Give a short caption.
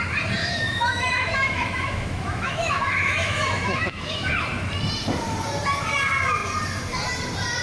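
Many young children's voices overlapping as they play, with chatter and calls throughout, over a steady low hum.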